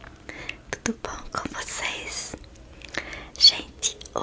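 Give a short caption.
A woman whispering close to a microphone.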